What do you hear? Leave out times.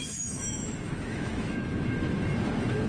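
Double-stack intermodal freight cars of a CSX train rolling through the crossing, their wheels clacking and rumbling over the rails. Over them, the crossing's mechanical bells (a Safetran and a Western-Cullen-Hayes) ring steadily.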